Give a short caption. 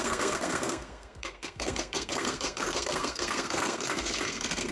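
Several small hammers chipping rapidly at blocks of ice, a dense clatter of overlapping knocks.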